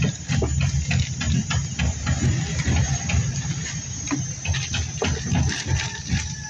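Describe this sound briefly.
A clear plastic bag crinkling and rustling as it is handled and filled.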